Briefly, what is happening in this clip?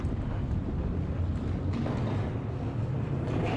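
Train running on the rails: a steady low rumble with rattling clatter.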